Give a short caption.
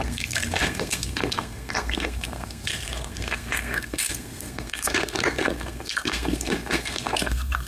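Close-miked biting and chewing of Trolli galaxy jelly gummies: irregular crunching bites and wet chewing.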